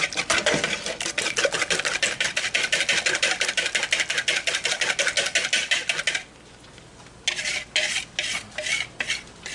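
Eggs being beaten with a wire whisk in a mixing bowl: rapid, even whisk strokes, about eight a second, for some six seconds. A few looser strokes follow, and then a brief ringing clink near the end.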